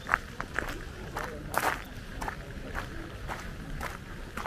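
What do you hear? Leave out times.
Footsteps crunching on a gravel path at a steady walking pace.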